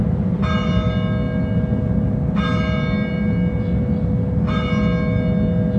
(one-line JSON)
{"title": "paris, chapelle sainte-marie, clock bell", "date": "2009-12-12 12:57:00", "description": "the hour clock of the church, recorded on the street. In the background a sonoric constant traffic noise\ninternational cityscapes - social ambiences and topographic field recordings", "latitude": "48.86", "longitude": "2.36", "altitude": "44", "timezone": "Europe/Berlin"}